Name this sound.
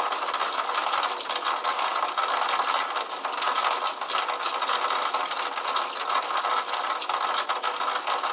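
drainpipe water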